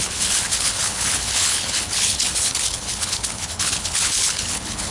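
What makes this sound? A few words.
leaves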